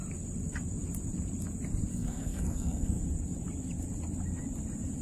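Steady high-pitched insect drone over a low rumble of wind, with scattered short faint chirps and clicks.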